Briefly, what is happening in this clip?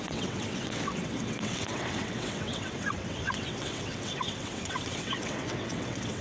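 Hens foraging, heard faintly: a few short, soft clucks.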